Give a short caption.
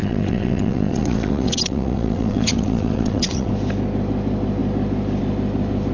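Steady low hum of an idling vehicle engine, with a few short metallic clicks and jingles and cloth brushing against the body-worn camera.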